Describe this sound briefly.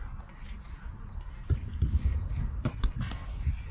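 A low outdoor rumble with faint bird chirps.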